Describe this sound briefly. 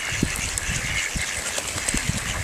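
Mallard ducks quacking off and on over a constant outdoor hiss, with a few low thuds.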